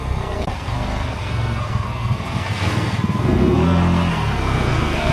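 Honda Rancher 420 ATV's single-cylinder engine running as it wades through swamp water, getting louder as it comes close about three seconds in, with water churning around its wheels.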